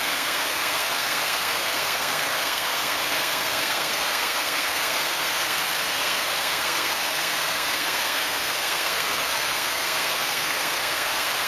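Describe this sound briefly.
Heavy downpour of rain falling in a loud, steady hiss onto wet patio tiles and a flooded garden bed.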